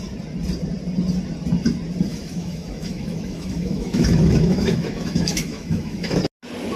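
Passengers walking and wheeling luggage along an airport jet bridge: a steady low rumble with scattered knocks, louder about four seconds in.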